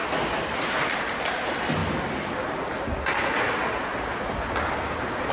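Ice hockey play: a few sharp knocks of sticks and puck over steady rink noise, the loudest near the end.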